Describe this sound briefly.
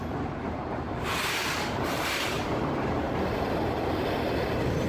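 Diesel locomotive and passenger coaches rolling into a station along the platform, the running noise growing louder.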